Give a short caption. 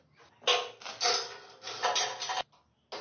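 Irregular metallic clinks and clanks of steel tools and parts: a spanner working bolts on a chain-drive differential, a roller chain rattling as it is handled onto a sprocket, and a spanner set down on the steel frame.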